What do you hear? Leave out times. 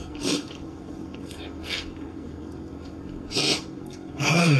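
A man chewing a very hot chicken wing and breathing hard against the chili heat.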